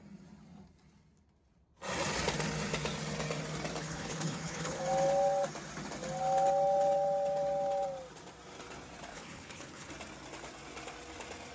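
Vintage 1960s battery-operated Modern Toys Western Special locomotive toy running, with a steady motor hum and a hissing puffing noise that start suddenly about one and a half seconds in. Its two-note 'whoo-whoo' whistle blows twice: a short toot about four and a half seconds in, then a longer one. The sound drops in level after the second whistle.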